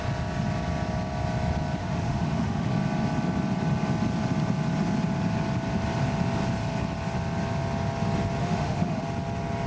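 Tow boat's engine running steadily at towing speed, an even drone with a low rumble beneath, with wind buffeting the microphone.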